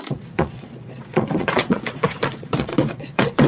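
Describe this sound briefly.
Wooden tongue-and-groove sauna boards being handled and knocked into place: irregular clusters of knocks, taps and wooden clatter.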